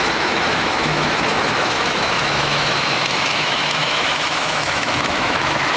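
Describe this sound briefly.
G gauge model train running on the layout: a steady, unbroken rolling noise of wheels on rail and motors, with a faint thin tone above it.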